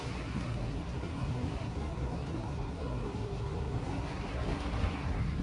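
Steady road noise heard inside a moving car on a rain-wet road: a low rumble under a hiss of tyres on wet pavement.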